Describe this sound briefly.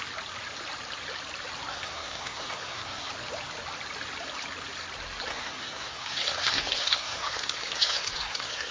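Small stony creek trickling and babbling steadily.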